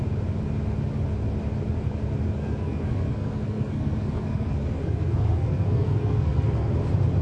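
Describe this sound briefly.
Cummins ISL9 inline-six diesel engine of a NABI 40-foot transit bus, heard while the bus is moving, with next to no transmission whine.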